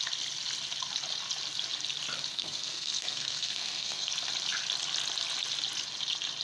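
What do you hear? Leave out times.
Sliced sucuk sausage frying in its own rendered fat and butter, with a steady sizzle, as raw eggs are cracked into the pan; a few faint clicks sound through the sizzle.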